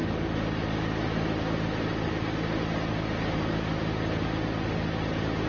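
A Shadow microlight's engine and propeller running steadily at an unchanging pitch, under an even rush of wind noise.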